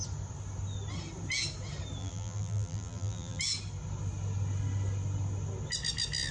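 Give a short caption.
Red-wattled lapwing calling.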